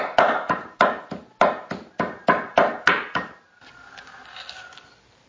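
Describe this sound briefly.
Knife chopping fermented fish (prahok) on a wooden cutting board.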